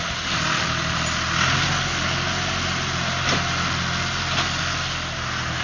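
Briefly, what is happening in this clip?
John Deere tractor's diesel engine running under load as it drags a disc harrow over rough ground, its pitch shifting now and then, with a few sharp knocks.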